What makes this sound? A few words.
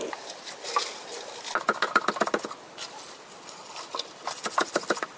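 pestle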